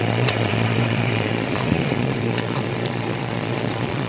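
Vehicle engine idling steadily off to one side, its low hum shifting slightly in pitch about halfway through, with a few faint light clicks over it.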